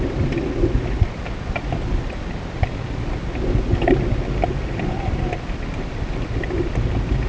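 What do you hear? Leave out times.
Muffled underwater ambience heard through a camera's waterproof housing: a low rumble with many scattered clicks and ticks and a few sharper knocks.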